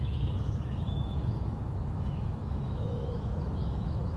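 Birds chirping and singing in a wood, short repeated high notes over a steady low background rumble.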